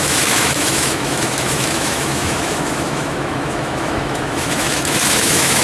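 Plastic air-cushion packing film rustling and crinkling as it is handled, louder near the end.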